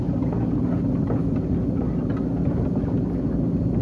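1935 Prigent Frères wooden threshing machine running under belt drive: a steady low mechanical hum with faint irregular knocks from its moving parts.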